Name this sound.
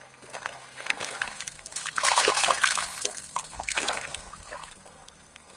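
lake waves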